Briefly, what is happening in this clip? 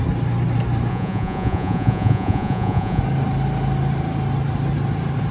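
Go-kart engine running steadily at speed, heard from the driver's seat: a continuous drone with a whine that wavers slightly in pitch as the kart takes the corners.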